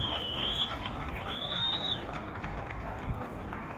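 Referee's whistle blown twice: a long blast, then a shorter one about one and a half seconds in, rising slightly in pitch.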